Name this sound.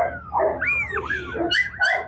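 puppy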